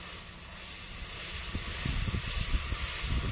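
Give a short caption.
Red-hot steel flint striker, forged from an old file, quenched in a tub of water to harden it: a steady sizzling hiss that starts at once.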